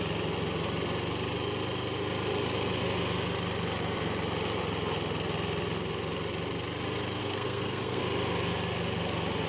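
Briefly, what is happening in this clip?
Predator 28RX tracked stump grinder's engine running steadily at working speed as its cutter wheel grinds down a long-dead oak stump, which cuts fairly easily.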